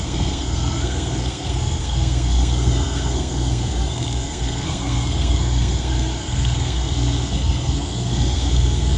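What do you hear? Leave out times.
Evening chorus of frogs and insects, steady and dense, with scattered short chirping calls over it. A low rumble runs underneath.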